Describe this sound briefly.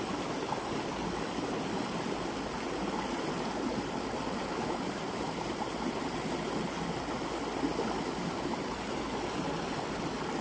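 Steady rushing of a muddy creek flowing fast over shallows, running high after rain.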